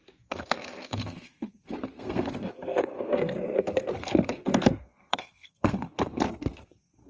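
A quick run of hard knocks and clatter with rustling on a plastic sit-on-top kayak as fishing gear is handled, busiest in the middle and ending in a few separate knocks.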